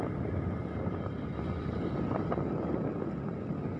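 Motorcycle engine running steadily while riding along the road, mixed with a constant rush of wind over the microphone.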